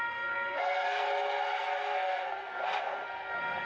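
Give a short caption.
Steam locomotive whistles, one recording after another: a string of short and long blasts, most sounding several notes at once like chime whistles, some sliding in pitch as the steam comes on or off. Steam hiss runs around the blasts.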